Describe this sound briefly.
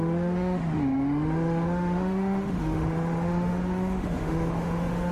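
Triumph 675 motorcycle's three-cylinder engine through an aftermarket exhaust, pulling hard through the gears. The pitch climbs in each gear and drops at each upshift.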